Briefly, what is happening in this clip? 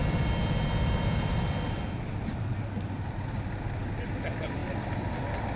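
Mi-8T helicopter's twin turboshaft engines and rotor running, heard in flight.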